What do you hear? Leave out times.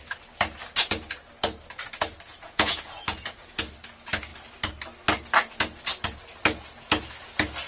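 Cement plaster mortar being thrown by trowel onto a bare brick wall.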